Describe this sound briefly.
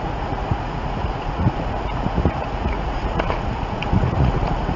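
Footsteps plunging through deep snow: uneven soft thuds and crunches from a dog and its walker, over a steady hiss.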